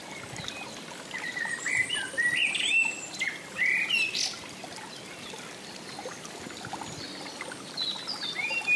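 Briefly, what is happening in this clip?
Eurasian blackbird singing.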